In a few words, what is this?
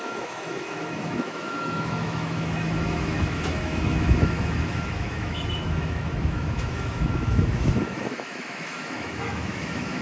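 heavy vehicle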